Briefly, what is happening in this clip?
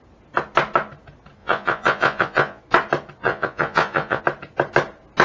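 Knife blade mincing garlic on a wooden cutting board. A few separate knocks come first.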